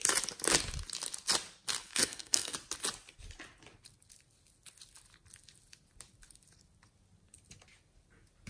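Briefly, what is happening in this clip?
Thin clear plastic wrapper crinkling and tearing in uneven bursts as it is peeled off a tube of modelling clay.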